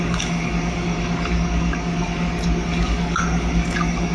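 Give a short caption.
Close mouth sounds of a person chewing and biting into soft baked bread, with a few sharp clicks, over a steady low hum.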